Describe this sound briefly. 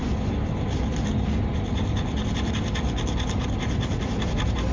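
A tiny watch sleeve rubbed back and forth on fine-grit sandpaper under a wooden stick: faint, continuous scratching. It is being sanded down because it stands a little too tall on its post.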